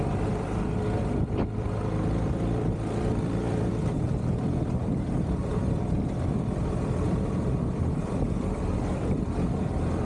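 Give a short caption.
BMW R1250GS Adventure's boxer-twin engine running at a steady riding pace on a dirt track, its note holding even throughout, with a continuous rush of wind and tyre noise.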